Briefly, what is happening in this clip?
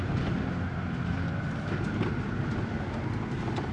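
Bus engine and body rattles heard from on board while driving through town: a steady drone whose pitch rises and falls with the gear changes, with scattered knocks and rattles.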